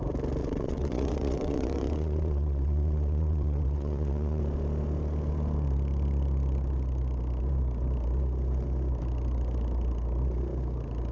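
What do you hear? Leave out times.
KTM dirt bike engine running under load on a gravel trail, the revs rising and falling as the throttle opens and closes. There are a few brief bursts of rushing noise along the way.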